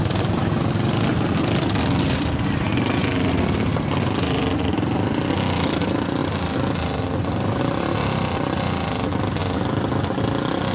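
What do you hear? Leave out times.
Several racing lawn mower engines running together at a steady idle on the starting grid.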